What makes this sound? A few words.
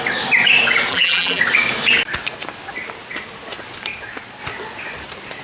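bird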